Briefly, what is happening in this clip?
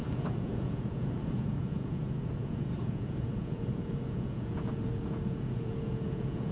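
Airbus A330 cabin noise on final approach, heard from a seat over the wing: a steady low rumble of the engines and airflow.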